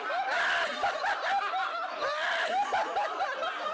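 A group of men laughing loudly together, in quick repeated bursts of hearty laughter.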